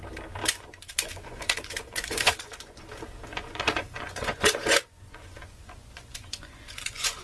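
Hand-cranked Cuttlebug die-cutting machine being turned, its rollers pressing a plate sandwich with a die and a thin piece of aluminum soda can through, with a run of irregular clicks that stops about four and a half seconds in. Softer clicks of the plastic plates being handled follow near the end.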